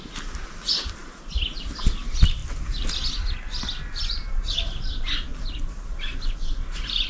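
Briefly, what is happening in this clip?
Small birds chirping in quick, high, short notes, over and over.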